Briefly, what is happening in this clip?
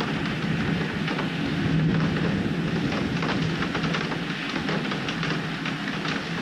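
Heavy rain pattering on window glass during a thunderstorm, thick with small sharp ticks of drops, over a steady low rumble.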